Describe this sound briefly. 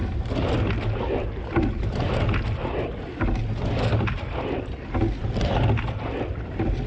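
Single racing scull being rowed hard.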